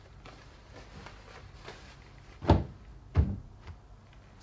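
Two dull thumps about two-thirds of a second apart, as things are set down on a tabletop, then a faint click near the end.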